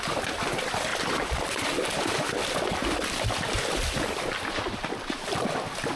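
Water splashing and gurgling, thick with small irregular splashes and clicks.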